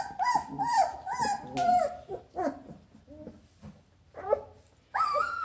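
Labradoodle puppies whimpering and whining. A quick run of short, arched squeaks comes first, about three a second, then scattered cries, a brief lull, and a longer whine near the end.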